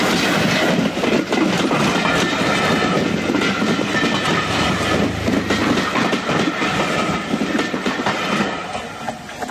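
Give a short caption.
Steam locomotive hauling coaches, growing steadily louder as it approaches.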